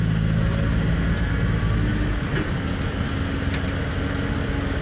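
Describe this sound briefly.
Heavy diesel engine running: loud.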